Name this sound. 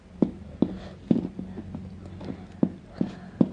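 toy horse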